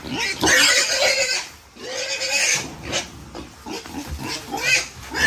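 Wild boar squealing in repeated loud, harsh bursts, distress calls from a pig being caught and held. The longest squeals come about half a second in and again near the end.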